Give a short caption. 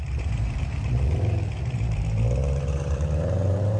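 Engines of modified cars revving and accelerating away one after another, the pitch climbing and dropping back at each gear shift.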